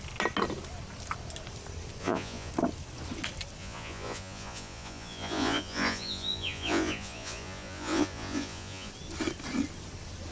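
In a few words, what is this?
cleaver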